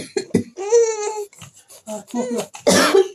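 A baby fussing: short gasps and a brief wavering cry about a second in, then a loud cough-like burst about three seconds in and another just after.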